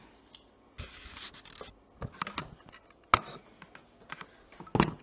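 Handling noise as a camera is picked up and repositioned: a short scraping rustle, then scattered clicks and knocks, with the sharpest knock near the middle.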